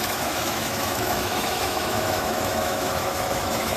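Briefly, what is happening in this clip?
A motor-driven water pump running steadily, a continuous mechanical hum with a few tones that waver slightly in pitch.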